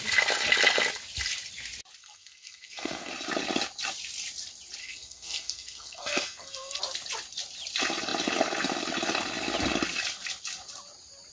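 Water splashing and pouring in irregular bursts, with a few short animal calls about halfway through and near the end.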